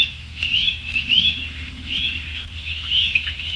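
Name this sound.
songbird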